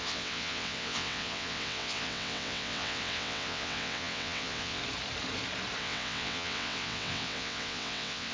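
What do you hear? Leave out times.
Pieces of pla som (fermented sour fish) deep-frying in a wok of hot oil: a steady sizzle.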